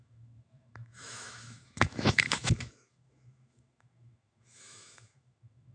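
A person's breath, then a loud sputtering burst of rapid crackling pulses lasting under a second, about two seconds in, followed by another breath, over a low steady hum.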